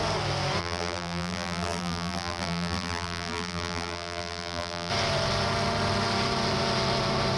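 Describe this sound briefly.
DJI Phantom 2 quadcopter's motors and propellers, heard from the camera on the drone itself.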